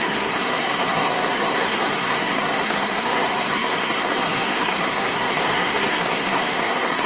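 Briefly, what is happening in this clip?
Old McCulloch small two-stroke engine running steadily at a constant speed, burning the last fuel left in its carburettor after the tank was emptied, so that it will run dry and stop. This is the final step of winterizing it.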